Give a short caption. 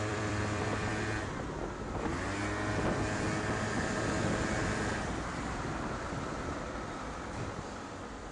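Moped engine running in town traffic.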